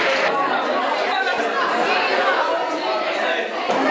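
Applause ending abruptly about half a second in, then a group of people chattering at once in a large room, many overlapping voices with no single speaker standing out.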